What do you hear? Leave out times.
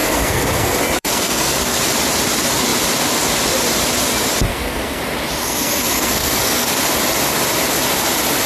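Heavy rain pouring down and splashing on a concrete step and floor: a loud, steady, dense hiss.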